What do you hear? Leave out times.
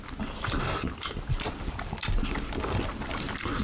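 Close-miked chewing of a steamed chicken momo, with irregular wet mouth clicks and smacks; fingers mixing yellow rice on a steel plate add soft sounds.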